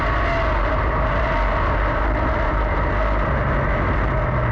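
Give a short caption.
410 sprint car's V8 engine running hard at racing speed, heard from the cockpit: a loud, steady engine note with only slight wavers.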